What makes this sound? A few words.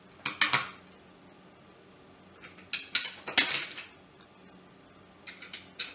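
iron parts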